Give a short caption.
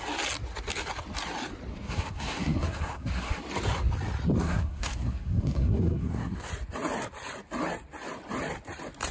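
Rotten punk wood from a dead conifer cracking and splintering as it is broken apart by hand and cut with a hand saw, in a run of sharp snaps and saw strokes.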